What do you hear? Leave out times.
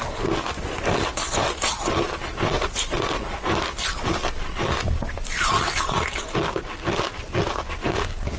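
A slab of frozen shaved ice with matcha powder crunching as it is bitten and chewed: a steady run of crisp crunches.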